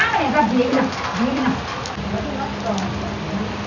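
Steady rain falling on foliage and wet concrete, an even hiss of drops. Faint voices in the first second or so, and a steady low hum joins about halfway through.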